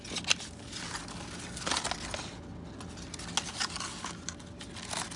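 Paper crinkling and rustling as curled paper straws and a folded paper pinwheel are handled and pushed together, with irregular small crackles and clicks.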